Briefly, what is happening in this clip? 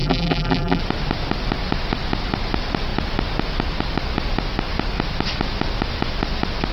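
Trail camera's own recording noise.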